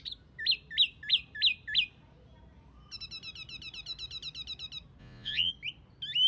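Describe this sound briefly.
Lure-call recording of the small babbler sold as the 'wambi mini': quick series of sharp, repeated chirps mixed with buzzy trills.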